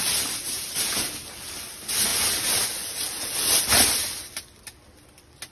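Plastic trash bags rustling and crinkling as they are pushed aside while rummaging through bagged trash, in several surges with the loudest about four seconds in, then dying down.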